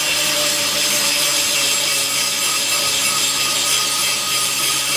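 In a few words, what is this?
angle grinder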